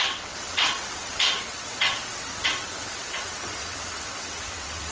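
Hand-pumped hydraulic engine hoist being jacked up to lift an engine: six short, sharp strokes of the pump, about one every 0.6 s, growing weaker and stopping about three and a half seconds in. A steady hiss runs underneath.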